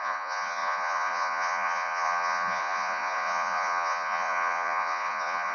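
Steady hiss-like noise that starts abruptly and holds an even level, with no pitch or rhythm.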